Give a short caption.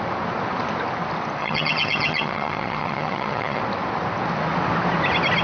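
Steady rush of river water.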